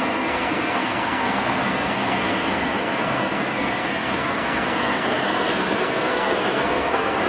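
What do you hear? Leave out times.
A Boeing 737-700's CFM56-7B jet engines running steadily through the final approach, touchdown and landing rollout.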